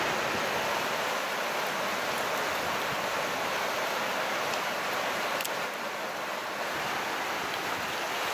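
Steady rush of a fast-flowing river current, with some wind buffeting the microphone.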